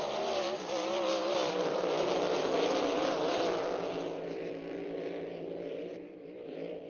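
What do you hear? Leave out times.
Racing hydroplane engines running flat out as the boats race on the water.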